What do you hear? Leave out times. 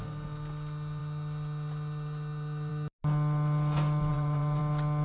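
Compactor container's hydraulic drive running with a steady, even hum as the press plate pushes forward into black rubbish bags.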